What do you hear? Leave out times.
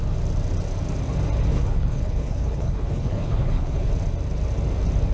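Ferry's engines running steadily, heard on board as an even low rumble with a faint hum above it.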